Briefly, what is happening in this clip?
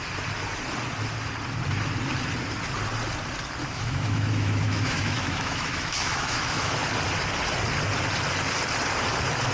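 Two Toyota Tacoma pickups crawling up a rutted dirt trail, engines running at low speed and growing louder as they come closer. Occasional sharp cracks and knocks come from tyres rolling over rocks and sticks.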